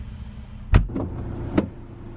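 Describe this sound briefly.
A car's boot lid slammed shut, heard from inside the boot.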